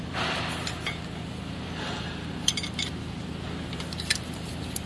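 A few light metallic clinks of small steel parts and tools being handled at the engine, over a steady low hum.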